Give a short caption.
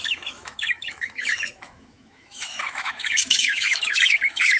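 Several budgerigars chirping, warbling and squawking at once in a busy, overlapping chatter.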